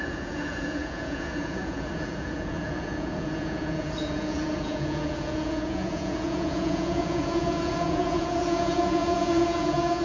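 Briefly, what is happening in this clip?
Amtrak Northeast Regional train, a locomotive and Amfleet coaches, rolling past along the platform with its wheels squealing on the rails.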